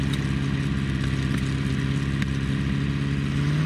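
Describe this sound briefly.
A vintage Porsche prototype race car's engine idling loud and a little unevenly.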